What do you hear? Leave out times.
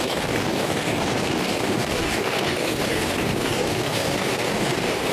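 Jet blast from a rear-engined airliner at takeoff power: a loud, steady roar with a dense rapid crackle as the blast and flying sand batter the microphone.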